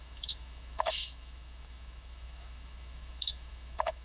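Computer mouse button clicks, a few single and paired, with a pair about a second in and another pair near the end, over a faint low hum.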